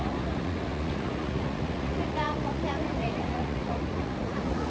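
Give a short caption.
Steady roar of a waterfall cascading over rocks into a pool.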